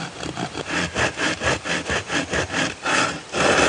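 Small hand saw cutting a notch across a wooden crossbow stock made from deadwood, in quick back-and-forth strokes about three or four a second that become longer and louder near the end.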